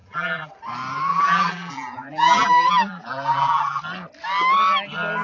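White domestic geese honking, several birds calling over one another in repeated bouts with short pauses between.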